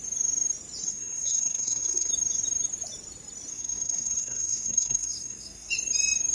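Crickets trilling faintly: one steady high-pitched trill that swells and fades, weakest in the middle and strongest again near the end, with a few faint short chirps.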